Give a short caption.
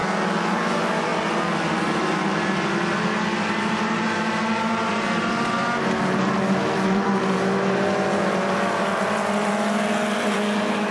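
Several front-wheel-drive Stinger-class stock cars racing on a dirt oval, their engines overlapping and rising and falling in pitch as they go through the turns.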